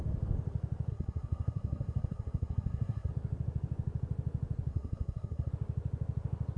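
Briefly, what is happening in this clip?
TVS Ntorq 125 scooter's single-cylinder engine running.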